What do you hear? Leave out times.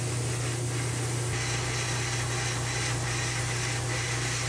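Airbrush spraying candy paint onto a small diecast truck cab.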